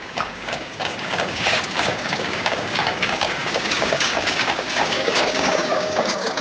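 Horse-drawn wagon on the move: a dense, continuous clatter of hooves and wooden wheels.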